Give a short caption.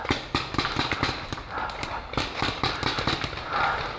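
Quick footsteps crunching through dry fallen leaves, with a rapid run of sharp pops and clicks among them that is typical of paintball markers firing.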